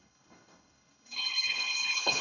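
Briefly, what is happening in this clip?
A mobile phone ringing.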